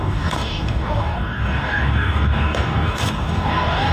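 A softball bat cracks against a pitched ball about half a second in. Two more sharp smacks follow close together near the three-second mark, over voices in the background.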